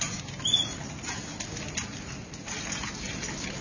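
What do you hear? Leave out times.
Cockatiels giving short chirps, about four in all.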